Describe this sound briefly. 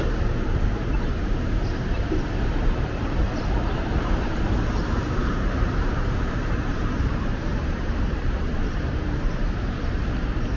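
City street ambience: a steady wash of traffic rumble and general street noise.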